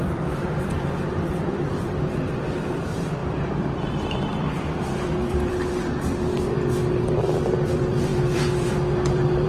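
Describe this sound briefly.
Steady low mechanical hum that grows slightly louder.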